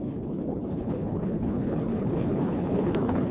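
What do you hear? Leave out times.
Delta IV rocket's RS-68 main engine and two solid rocket motors during ascent.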